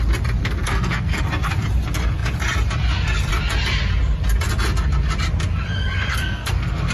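Rapid, irregular clicks and scratching over a steady low rumble, with a faint short squeak-like tone about six seconds in.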